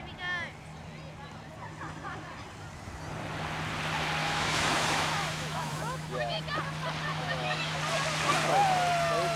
Sandbanks Beach, Dorset - Local lads & screaming Mum
Recorded on a Fostex FR-2LE Field Memory Recorder using a Audio Technica AT815ST and Rycote Softie.
UK, 30 March